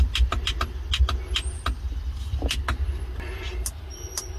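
Rapid clicking from the controls of a Radioddity CB-27 mini CB radio as it is stepped through its settings: about ten quick clicks in the first second and a half, then a few scattered ones, with a couple of short high tones near the end.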